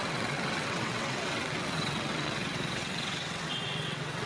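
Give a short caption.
Steady roadside traffic noise: a continuous, even rush of passing vehicles with no single event standing out.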